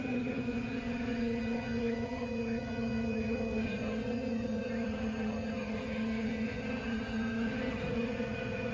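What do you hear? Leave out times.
TBS Discovery quadcopter's motors and propellers humming steadily in flight, heard from its onboard camera, the pitch wavering only slightly.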